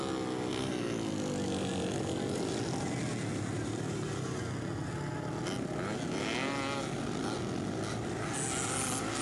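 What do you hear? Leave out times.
Racing motorcycle engines revving as dirt-track bikes race through the turns, their pitch rising and falling over a steady noise of engines.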